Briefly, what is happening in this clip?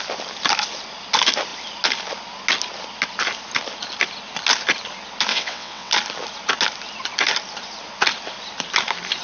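Hand hoes chopping into soil and weeds.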